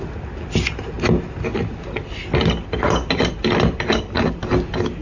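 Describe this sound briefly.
Hands working a small aluminium-alloy table vise.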